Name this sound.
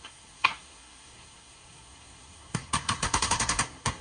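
shop press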